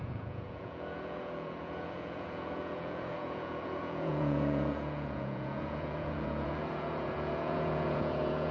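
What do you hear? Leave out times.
Motorcycle and loaded old sugarcane truck engines running on an incline, with a steady rush of road and wind noise.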